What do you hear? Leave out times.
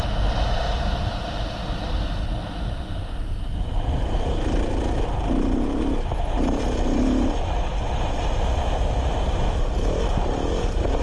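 Dirt bike engine running as the bike rides along a dirt trail.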